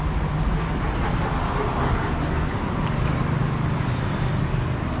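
Steady low rumble of road traffic from an outdoor street, with a few faint clicks.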